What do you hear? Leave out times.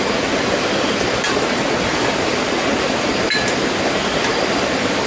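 A steady rushing hiss with a few sharp clinks scattered through it.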